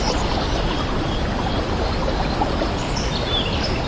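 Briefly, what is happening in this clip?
Steady running water, like a stream or fountain.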